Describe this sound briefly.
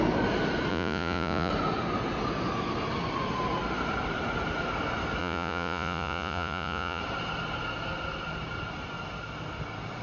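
New York City Subway J train running through Bowery station with a steady rumble.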